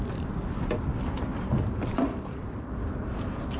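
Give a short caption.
Water sloshing and splashing at the side of a pontoon boat.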